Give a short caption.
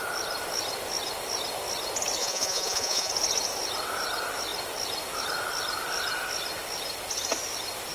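Birds singing over a steady outdoor hiss.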